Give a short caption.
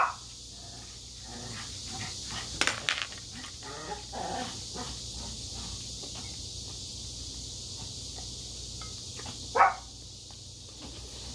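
Close-miked eating sounds.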